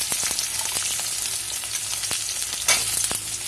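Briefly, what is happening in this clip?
Chopped shallots sizzling steadily as they fry in hot coconut oil in a stainless steel kadai. A few sharp clinks come from the perforated steel skimmer stirring them against the pan.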